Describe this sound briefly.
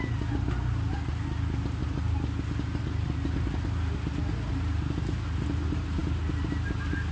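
Steady rain and fast-flowing floodwater making a continuous hiss with a low rumble.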